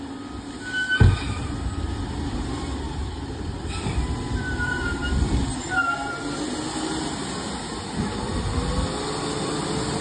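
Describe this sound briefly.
A LiuGong 856H wheel loader's diesel engine revving up and down over and over as it lifts, dumps and drives.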